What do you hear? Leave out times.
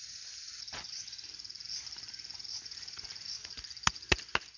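Steady high chirring of crickets and other insects.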